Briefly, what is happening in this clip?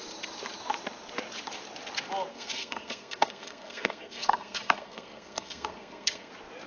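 One-wall handball rally with a big blue rubber ball. The ball is smacked by hand and slaps off the wall again and again, while sneakers scuff across the court.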